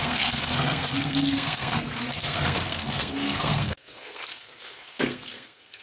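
Tap water running into an aluminium pan of dried white maize kernels as a hand stirs and rinses them, steady until it cuts off suddenly about four seconds in. A few faint knocks follow.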